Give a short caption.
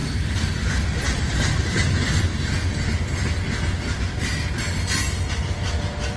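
Freight cars rolling past at close range, with a steady low rumble of steel wheels on rail.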